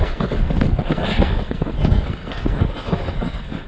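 Running footsteps of several runners on a dirt trail, a fast, irregular run of footfalls over a low rumble.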